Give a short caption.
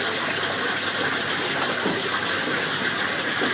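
Water from an inflow pipe splashing into a koi pond, a steady, unbroken rush of running water.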